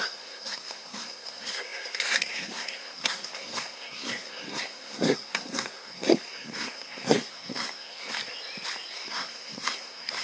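Footsteps on a dirt trail, about two steps a second, a few landing heavier, over a steady high-pitched whine.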